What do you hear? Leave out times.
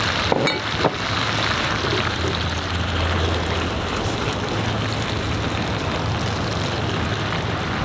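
Barramundi cubes and cherry tomatoes sizzling in a frying pan.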